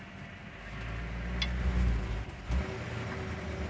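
A 1958 Ford Fairlane 500's 352 cubic-inch V8 running, heard from inside the cabin as a low rumble. It builds from about a second in and eases off just before three seconds.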